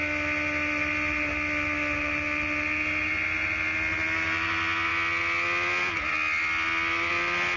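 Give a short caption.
Motorcycle engine at high revs heard from an onboard camera at speed around a race track, its pitch rising and falling slowly as the throttle changes.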